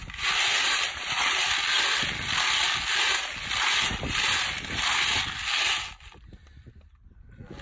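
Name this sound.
media separator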